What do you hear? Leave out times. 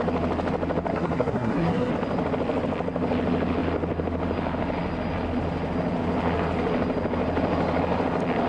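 Bell 206 JetRanger helicopter, its Allison 250 turboshaft and rotor running as it lifts off into a low hover.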